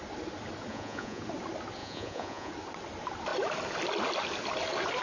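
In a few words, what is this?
water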